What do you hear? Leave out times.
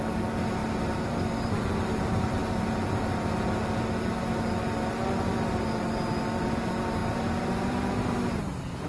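XK Detect X380 quadcopter's brushless motors and propellers whirring steadily, heard close up from the camera on board.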